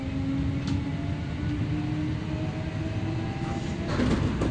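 Kintetsu 8000 series electric train running at speed, heard from inside a motor car: its field-phase-controlled DC traction motors and gears give a steady whine that edges slightly up in pitch over the wheel rumble. About four seconds in, a short burst of rattling track noise rises over it.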